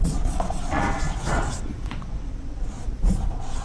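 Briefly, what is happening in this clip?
Marker pen writing on a whiteboard: a run of short rubbing strokes and ticks as the letters are formed, with brief pauses between words.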